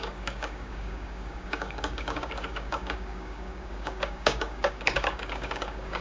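Computer keyboard keys being pressed in irregular short runs of clicks with brief gaps, the sharpest keystroke about four and a half seconds in.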